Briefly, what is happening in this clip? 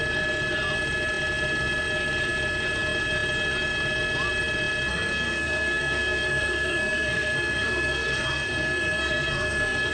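Helicopter noise heard from inside the aircraft: a steady machine drone with several constant high whining tones, unchanging throughout.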